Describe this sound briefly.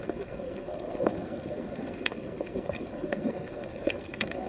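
Muffled underwater ambience recorded through a GoPro's waterproof housing: a low, steady wash sprinkled with small, irregular clicks and crackles.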